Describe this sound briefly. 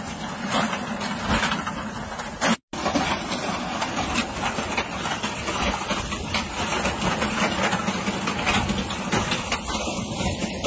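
A machine engine running steadily with clattering, recorded outdoors through a small microphone.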